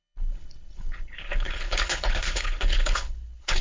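Typing on a computer keyboard: a quick run of key clicks, then a pause and a louder click near the end, over a low hum.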